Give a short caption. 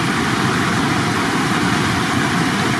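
Steady rush of shallow water pouring across a concrete spillway, an even noise without pauses.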